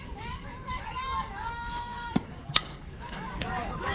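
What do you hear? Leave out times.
Players' voices calling and cheering throughout.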